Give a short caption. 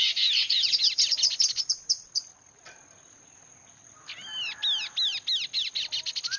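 Chestnut-capped babbler singing.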